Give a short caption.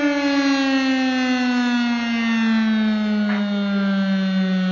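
Fire engine's mechanical siren winding down, its pitch falling slowly and steadily throughout.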